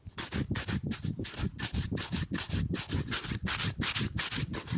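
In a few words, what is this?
shoe brush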